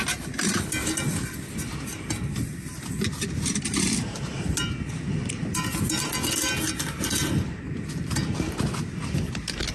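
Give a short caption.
Titanium camp cookware being handled: a metal pot and lid clinking and rattling in short clusters.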